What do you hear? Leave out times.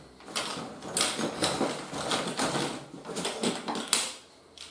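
Nylon carry bag rustling while the folded camping cot's metal poles click and knock against each other as the cot is pushed into the bag.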